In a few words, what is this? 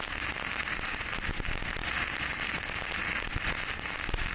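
welder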